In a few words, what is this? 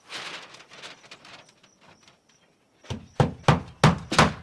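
hammer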